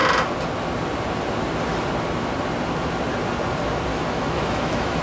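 Steel suspension cable sliding through a lighting-fixture gripper as the gripper is pushed up it: a short rasp that ends under half a second in, followed by a steady, even hiss.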